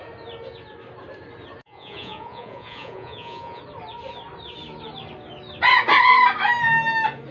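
A rooster crows once, loud, starting about five and a half seconds in and lasting about a second and a half, over a steady background of short high chirps.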